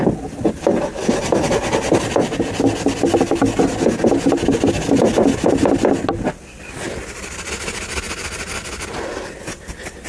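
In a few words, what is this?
scrubbing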